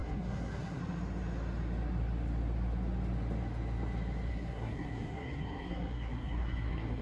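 Nagoya Municipal Subway 5050 series train running, heard from inside the car: a steady low rumble of the train under way, with a faint thin high tone coming in about three and a half seconds in.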